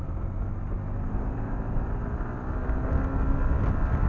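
Motorcycle engine pulling under acceleration while riding, its pitch slowly rising and getting louder toward the end, over a heavy low rumble of wind on the microphone.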